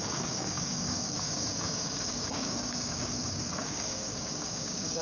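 Steady high-pitched drone of an insect chorus, with faint scattered ticks and rustles.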